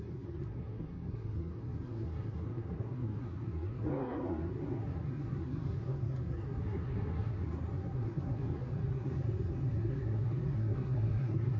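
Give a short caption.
CSX freight locomotive horn sounding for the grade crossing.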